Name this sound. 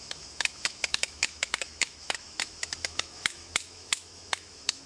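clicks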